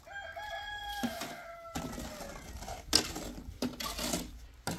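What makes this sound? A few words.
rooster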